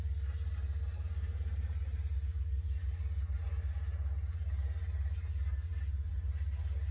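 Concrete line pump's engine running steadily with a low, even rumble, with the hiss of a hand-held water spray gun washing out the pump's hopper.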